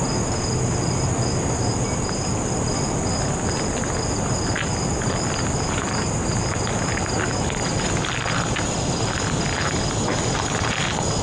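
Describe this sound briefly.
Steady high-pitched chorus of summer insects, one strand of it pulsing rapidly.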